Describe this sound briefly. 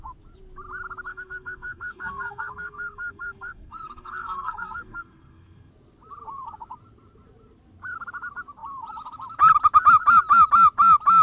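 Zebra dove (perkutut) singing in phrases of rapid staccato coos, each phrase a quick run of pulsed notes. Three phrases are loud.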